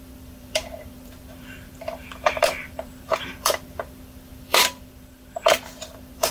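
Irregular sharp plastic clicks and taps, about seven, the loudest about four and a half seconds in, as a small screwdriver pries and knocks at the stuck battery cover of a pistol-grip RC transmitter.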